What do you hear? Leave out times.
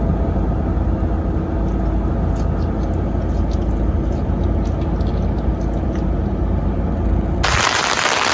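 Steady low road rumble inside a moving car's cabin.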